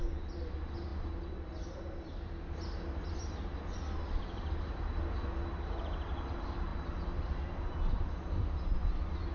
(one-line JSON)
{"title": "Trabia PA, Italia [hatoriyumi] - Treno Minuetto in transito ad alta velocità", "date": "2012-05-04 16:00:00", "description": "Stazione di Trabia. Treno in transito ad alta velocità.", "latitude": "38.00", "longitude": "13.66", "altitude": "19", "timezone": "Europe/Rome"}